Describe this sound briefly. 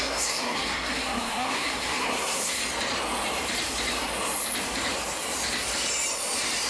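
Container wagons of a JR Freight train rolling past: a loud steady rumble with repeated wheel clacks and brief high wheel squeals.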